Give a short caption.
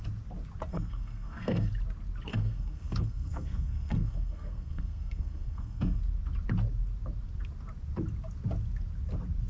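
Boat on open water.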